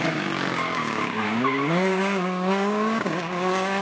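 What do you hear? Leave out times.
Hyundai i20 R5 rally cars driven flat out, their turbocharged four-cylinder engines revving up through the gears, the pitch climbing and dropping at each shift, as several cars pass in turn. The sound changes abruptly between passes.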